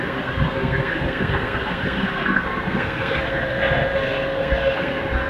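Induction melting furnace running during a copper pour: a steady high hum over a rumbling industrial drone.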